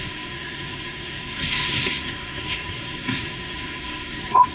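A single short touch-confirmation beep from the Android car head unit's touchscreen near the end, as an on-screen icon is tapped. Otherwise only a faint rustle.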